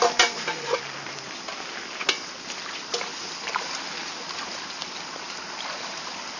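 Sloshing and splashing as feet and buckets move through shallow muddy water, over a steady hiss of running water. A burst of sharp splashes comes in the first second, and a few single ones follow about two, three and four seconds in.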